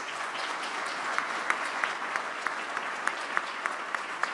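Audience applauding, with one close pair of hands standing out in sharp claps at about three a second.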